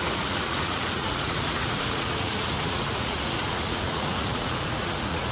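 Steady rushing of water running over stones in a small garden stream.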